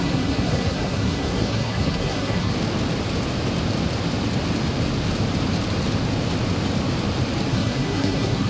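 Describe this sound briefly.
Cabin noise of an Airbus A380 on final approach, a steady rush of air and engines.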